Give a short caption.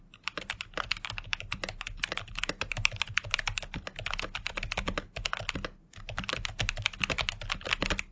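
Typing on a full-size CoolKiller CK108 magnetic-switch keyboard fitted with lubed Outemu Dida silent switches.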